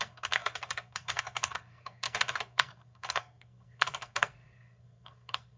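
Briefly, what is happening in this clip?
Typing on a computer keyboard in short bursts of keystrokes with brief pauses between.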